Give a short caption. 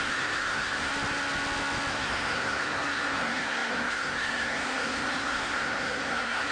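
Motorcycle engine running at road speed, heard from an onboard camera, with heavy wind rush on the microphone.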